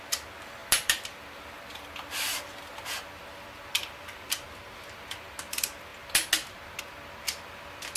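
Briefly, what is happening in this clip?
Click-type torque wrench on the rod bolts of a Chevy 454 big-block: sharp metal clicks in irregular pairs and clusters as each bolt is rechecked.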